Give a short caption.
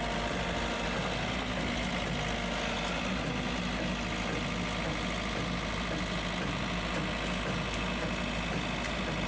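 JCB compact excavator's diesel engine running steadily under hydraulic load while its boom-mounted Orsi branch cutter, a bar of rotary saw blades, cuts through tree branches. Frequent sharp cracks and snaps of wood run over the engine sound.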